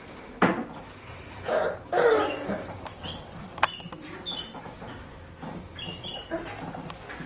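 Four-week-old puppies playing together, giving a few short yips and thin high squeaks; the loudest come about a second in and just after two seconds.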